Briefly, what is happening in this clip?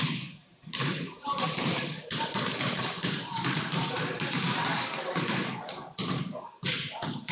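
Several basketballs bouncing on a hardwood gym floor during warm-ups.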